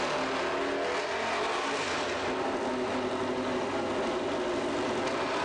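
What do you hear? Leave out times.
MotoGP racing motorcycle engine running on a stand in a pit garage at a steady, loud high idle.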